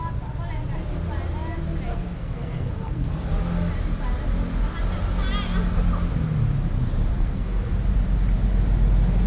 泰順公園, Taipei City - in the Park
Traffic Sound, in the park
3 July, ~19:00